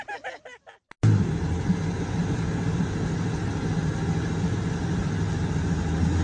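A truck engine running steadily under load while towing through mud. A brief voice is heard in the first second, before the engine sound starts.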